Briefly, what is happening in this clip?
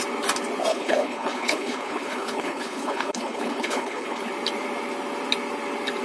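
Close-up eating sounds of a person eating rice and fish curry by hand: soft chewing with scattered wet mouth clicks and smacks at irregular times, over a steady background hiss.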